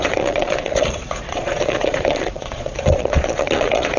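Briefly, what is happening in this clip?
Wooden spoon beating softened chocolate into creamed butter in a glass bowl: fast, dense clicking and tapping of the spoon against the glass.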